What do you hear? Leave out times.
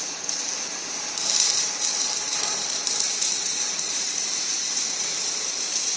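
Electric drive motor and gearbox of a heavy welding roller rotator running steadily, with a steady high hiss.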